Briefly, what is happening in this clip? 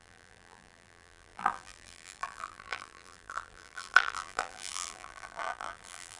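Plastic casing of an Optex FX55 PIR motion detector being handled and its lid fitted back on.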